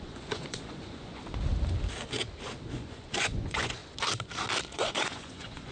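A young bamboo shoot being hacked off at its base with a hand blade: a series of sharp cracking chops and scrapes, a few at first, then a quicker run of louder ones in the second half.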